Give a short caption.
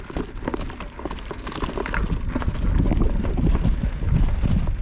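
Mountain bike rolling over a rough dirt trail: an uneven rattling and clatter from the bike and its tyres, over a low rumble of wind on the microphone.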